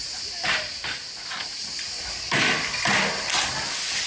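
A diver entering a swimming pool from a springboard: a loud splash about two and a half seconds in, then more splashing for about a second, over a steady hiss.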